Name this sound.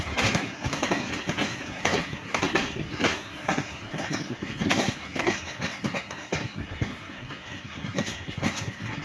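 train wheels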